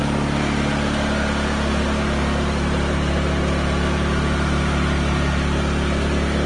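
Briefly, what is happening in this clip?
Steady low mechanical hum of a running motor or machine, unchanging throughout.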